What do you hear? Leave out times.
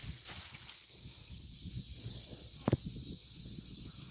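Cicadas buzzing in a steady high-pitched chorus, over irregular low rumbling on the microphone.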